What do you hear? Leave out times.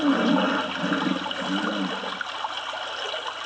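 River water flowing steadily over a shallow bank.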